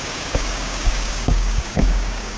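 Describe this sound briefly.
Small mountain stream tumbling down a rocky gill in a steady rush of falling water. A few short low thumps and knocks break through.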